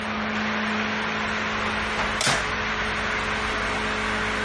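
Steady low hum with one sharp click about halfway through, from hand tools being handled at a motorcycle drive chain.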